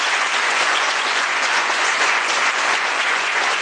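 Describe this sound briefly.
Audience applauding.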